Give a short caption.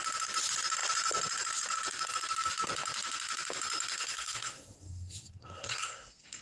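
A loud, rapid, high-pitched rattling buzz, like fast mechanical ticking.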